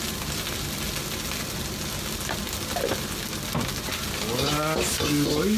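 Fried rice being stir-fried in a hot wok: steady sizzling and stirring, with a few sharp knocks against the wok in the middle.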